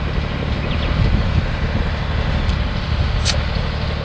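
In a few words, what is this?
ambient noise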